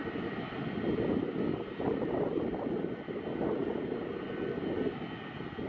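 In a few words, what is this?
turboprop airplane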